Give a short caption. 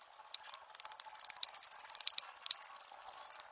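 Machete blade chopping and shaving an upright bamboo pole.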